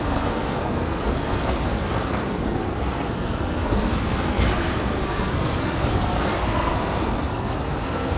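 Freight train of ethanol tank cars rolling past: a steady rumbling rush of steel wheels on rail, with a few faint clicks from the wheels.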